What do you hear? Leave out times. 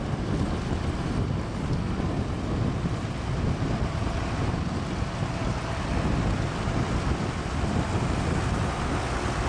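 Vintage farm tractors' engines running as a line of them drives past on a gravel road, with wind buffeting the microphone.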